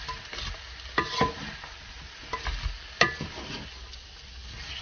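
Spatula stirring and turning sliced döner kebab meat and vegetables in a hot non-stick frying pan, the food sizzling faintly, with a few sharp taps and scrapes against the pan, the sharpest about three seconds in.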